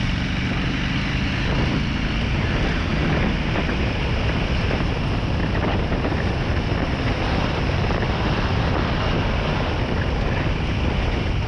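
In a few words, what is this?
motorcycle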